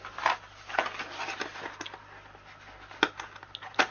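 A small cardboard box being picked up and turned over in the hands: soft scrapes and rustles with a few light knocks, the sharpest about three and four seconds in.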